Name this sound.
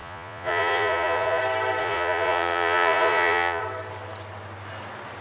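train horn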